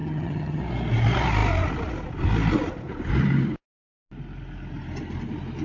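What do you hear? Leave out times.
Diesel engine of heavy machinery running and revving.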